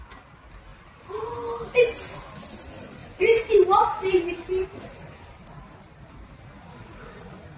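A person's voice making a few short wordless sounds with gliding pitch, starting about a second in and lasting about three and a half seconds.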